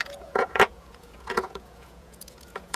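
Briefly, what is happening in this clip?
Irregular sharp plastic clicks and snaps as the Fairphone 4's snap-on back cover is unclipped from the phone, with the cover and phone knocking lightly on a wooden table.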